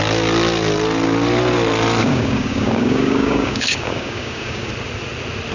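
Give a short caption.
Quad bike engines revving in repeated bursts over a steady idle, the revs rising and falling as a quad stuck in deep mud is worked to pull free.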